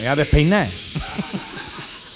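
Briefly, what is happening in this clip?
Men laughing and chuckling into stage microphones, their voices wavering up and down.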